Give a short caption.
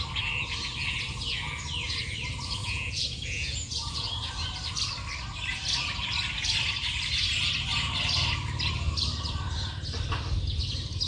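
Many small birds chirping and calling over one another in a steady outdoor chorus, with a low rumble underneath.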